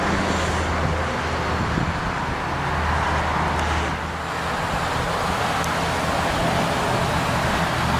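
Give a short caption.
Steady low hum of a 2008 Chevrolet Silverado's Vortec 5.3-litre V8 idling, under a haze of outdoor traffic and wind noise that rises and falls in stretches.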